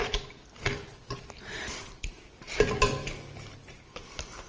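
A spoon pressing and scraping cooked vegetables in a metal sieve over a steel pot: scattered soft scrapes and clicks of the utensil against the sieve.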